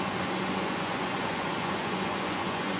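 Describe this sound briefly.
Steady rushing air noise with a faint constant hum on a Boeing 777-300ER flight deck while the left engine is being started; no clear rise in pitch or sudden sounds.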